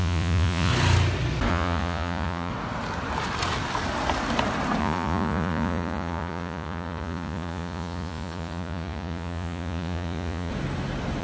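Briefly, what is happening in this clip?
Street traffic: motor vehicles passing one after another, the noise swelling and fading as each goes by over a low rumble.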